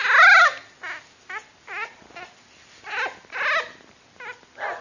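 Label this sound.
puppy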